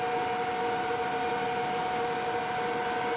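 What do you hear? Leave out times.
Steady drone of the AC-130J gunship's four Rolls-Royce AE 2100 turboprop engines, heard from inside the fuselage.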